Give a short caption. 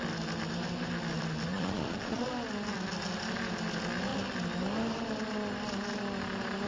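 Electric drone motors and propellers buzzing steadily with a whine of many overtones, heard from the drone's own onboard camera. The pitch swells and dips several times as the throttle changes while it manoeuvres.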